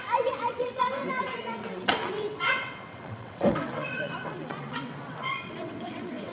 borrar - Niños en el parque
Niños de origen marroquí juegan al atardecer en los columpios del parque infantil junto a la carretera. WLD
St Bartomeu del Grau, Spain, 17 July, 21:45